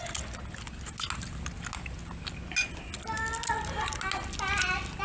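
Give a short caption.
Eating sounds: a metal spoon clinking and scraping against a plate, and crab being picked apart and chewed, heard as scattered sharp clicks and crunches.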